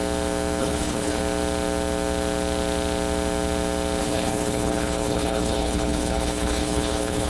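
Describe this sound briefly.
Steady electrical mains hum with a faint hiss and no other sound; the parade itself is not heard.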